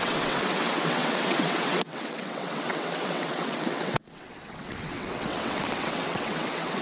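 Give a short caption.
Mountain creek running hard over rocks and small cascades.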